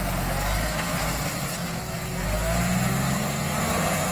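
Jeep Wrangler YJ engine running at low revs as it pulls away over a rocky dirt trail, the revs swelling briefly about two-thirds of the way through.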